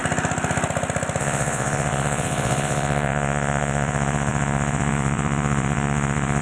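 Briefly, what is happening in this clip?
Single-cylinder 8.5 hp diesel engine running steadily, driving a multi-purpose chopper and grinder mill.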